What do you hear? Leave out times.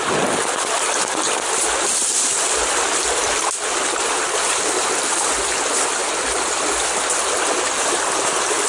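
Water of a shallow stream running steadily.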